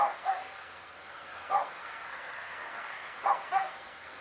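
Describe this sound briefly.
A dog barking: five short barks, two of them in quick pairs.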